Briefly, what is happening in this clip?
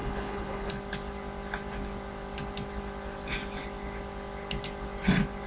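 Computer mouse clicks against near silence.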